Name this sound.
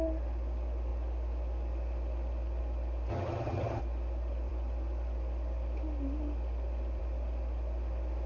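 humming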